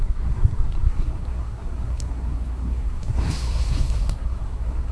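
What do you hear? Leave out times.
Scattered clicks and taps of a computer mouse and keyboard over a steady low hum.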